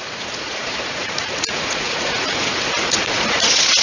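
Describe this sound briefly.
Water sloshing and splashing in a plastic gold pan being dipped and swirled in a shallow river, over the steady sound of running water.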